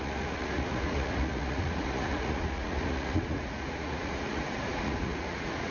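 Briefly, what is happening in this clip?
Inside a moving 81-765.2 metro car: steady running noise of the train, wheels rumbling on the rails, with no break or change in loudness.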